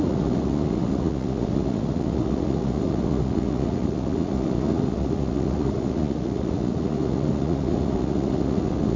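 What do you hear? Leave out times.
Boeing 737 cabin noise during the climb after takeoff: a steady, even rumble of the jet engines and rushing air, with no change in level.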